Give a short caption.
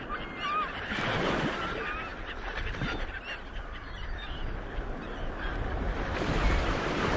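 Waves washing onto a shore in slow surges, about three in all, with many birds calling over them.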